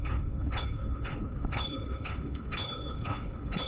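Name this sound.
crossing bell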